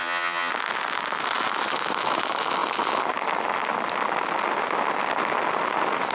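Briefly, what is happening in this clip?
Fish fillets and potatoes sizzling in a hot pan: a steady crackling hiss.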